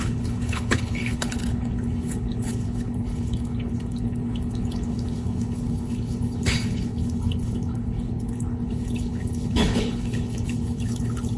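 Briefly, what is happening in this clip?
Water dripping and trickling into a small outdoor fish-pond tub, over a steady low hum, with a few louder drops standing out.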